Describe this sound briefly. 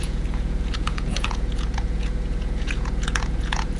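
A pinscher-mix dog chewing dog food, an irregular series of short, crisp crunches.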